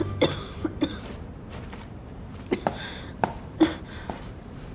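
A woman coughing in short, scattered fits during an asthma attack.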